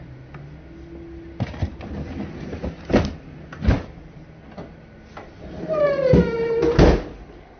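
Knocks and clunks from a Samsung French-door refrigerator's pull-out freezer drawer and doors being handled, the loudest about seven seconds in, just after a short squeak that falls in pitch and then holds.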